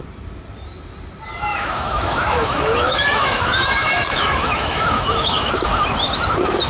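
A chorus of wild birds in hill-country forest, many birds chirping and calling over one another. It starts suddenly about a second in, after a quieter stretch with a few faint ticks.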